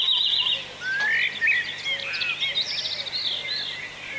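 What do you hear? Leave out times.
Small birds chirping and singing faintly throughout.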